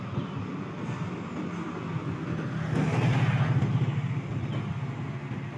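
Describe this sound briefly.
Container truck engines running as the trucks pass on the road.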